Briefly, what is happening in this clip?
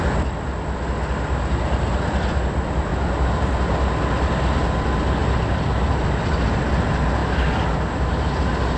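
Norfolk Southern double-stack container train rolling steadily across a stone arch bridge: a continuous rumble of wheels on rail with some clickety-clack.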